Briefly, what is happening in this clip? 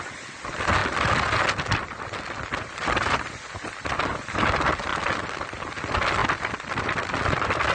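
Cyclone-force wind and heavy rain.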